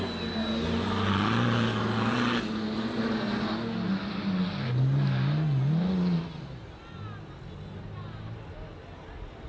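Engine of a modified off-road competition 4x4 revving hard under load on a dirt climb, its pitch rising and falling with the throttle. About six seconds in it falls back to a lower, quieter running.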